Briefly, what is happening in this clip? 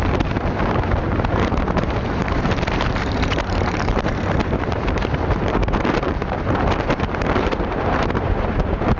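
Motorcycle engine running steadily at cruising speed, heard from the rider's seat, under heavy wind buffeting on the microphone.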